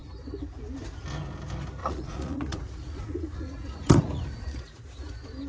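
Racing pigeons cooing in the loft: low, repeated coos. One sharp knock about three and a half seconds in is the loudest sound.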